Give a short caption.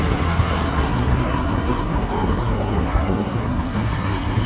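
Vehicle engine running at low speed, a steady low rumble whose pitch rises and falls slightly.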